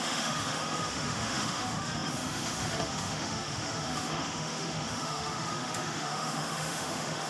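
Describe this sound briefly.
Case 770FX Plus backhoe loader's BS4 diesel engine running steadily under load as the backhoe arm drags its bucket through loose soil.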